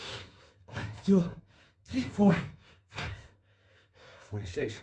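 A man's hard gasping breaths, roughly one a second, some of them voiced, from the exertion of a long unbroken set of six-count burpees.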